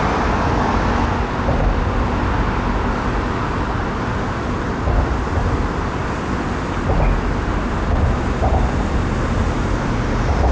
under the Viaduct, traffic sound
Sony PCM D50
9 April, 07:44